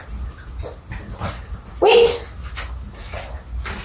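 A small dog barks once, a short sudden bark about halfway through; otherwise only faint shuffling.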